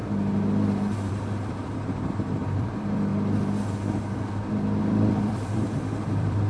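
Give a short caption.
Mercedes-Benz CLA250's turbocharged four-cylinder engine pulling under throttle as the car drives, a steady drone that steps up and down in pitch. Several times the throttle is lifted and the aftermarket Forge blow-off valve vents boost with a short whoosh of turbo flutter.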